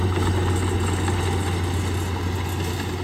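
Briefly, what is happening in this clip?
A bulldozer's diesel engine running at work with a loud, low drone.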